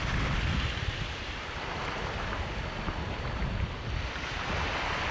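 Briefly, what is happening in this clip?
Small waves washing onto a sandy beach, a steady rush, with wind buffeting the microphone in low gusty rumbles.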